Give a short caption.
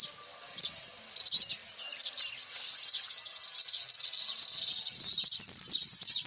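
Baya weavers chattering in fast runs of high-pitched chirps, over a steady high-pitched insect buzz.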